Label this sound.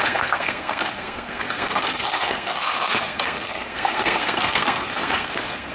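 paper bag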